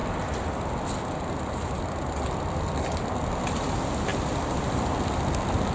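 Steady low rumble and hiss of background noise, with a few faint, isolated ticks.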